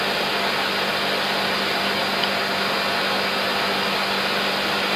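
Steady flight-deck noise of an Airbus A330-300 climbing out at climb thrust: an even rush of airflow and engine noise with a constant low hum.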